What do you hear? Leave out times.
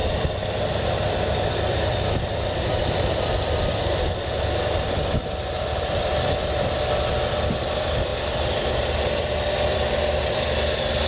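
1990 Ford F-350's 460 cubic-inch gasoline V8 idling steadily with an even low pulse, heard with the hood open.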